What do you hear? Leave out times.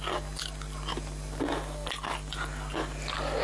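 Close-up crunching and chewing of crisp caramel biscuits, a string of short, sharp crunches at an irregular pace.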